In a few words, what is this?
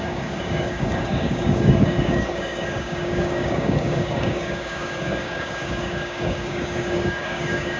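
engine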